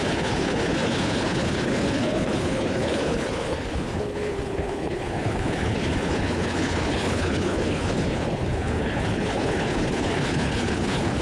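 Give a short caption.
Ocean surf surging and breaking over a rock ledge, a steady wash of water that swells and eases, with wind buffeting the microphone.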